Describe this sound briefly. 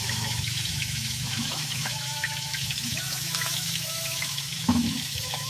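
Flour-dredged milkfish (bangus) intestines frying in hot cooking oil in a wok.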